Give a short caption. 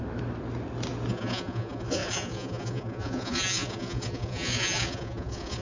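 Clear plastic garment bags on T-shirts crinkling and rustling as they are handled and flipped through on a rack: a handful of separate rustles.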